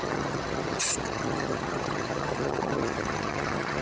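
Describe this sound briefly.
Steady wash of sea water lapping against a rocky shore.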